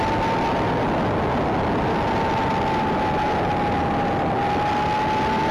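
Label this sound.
vehicle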